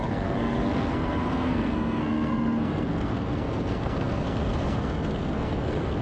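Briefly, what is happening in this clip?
Kawasaki Ninja 400cc sport-bike engine under hard riding, its pitch repeatedly climbing and falling with throttle and gear changes, heard close up from a handlebar-mounted camera over steady wind rush.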